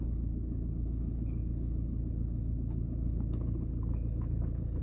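Car engine and road rumble heard from inside the cabin as the car moves slowly along a tarmac track: a steady low hum.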